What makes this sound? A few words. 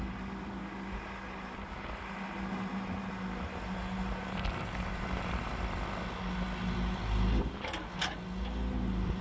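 backhoe loader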